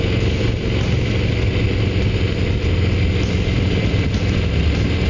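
Motorcycle riding at road speed: a steady engine drone under heavy wind rush on a microphone mounted by the front wheel.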